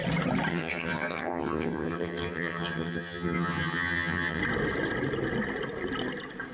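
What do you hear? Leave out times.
Scuba diver breathing through a regulator, heard underwater.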